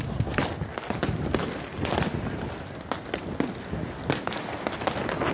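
New Year's fireworks and firecrackers going off all around: an irregular string of sharp bangs and cracks, several a second at times, over a continuous background of noise.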